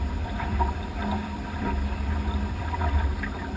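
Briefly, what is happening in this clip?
Pearson Triton sailboat under way.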